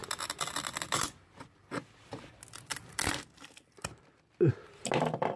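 Pocket-knife saw blade rasping through thin plywood in short, quick strokes, with a single sharp crack of wood about three seconds in.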